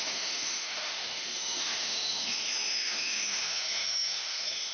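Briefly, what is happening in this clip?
Horizontal disc saw blade on a CNC profile machining center's spindle cutting an aluminium extrusion.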